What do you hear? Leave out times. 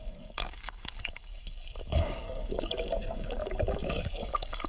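Underwater water noise and gurgling.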